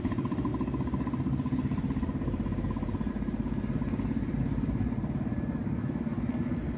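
A car's engine and road noise, heard from inside the cabin while driving at a steady pace. A slight swell comes near the end.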